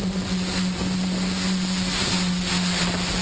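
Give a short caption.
Xaircraft X650 quadcopter's brushless motors and propellers running with a steady hum, heard close up from the camera on board.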